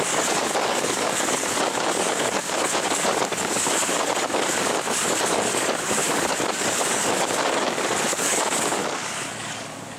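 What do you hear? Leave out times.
Wind rushing over the microphone and water rushing past a moving boat.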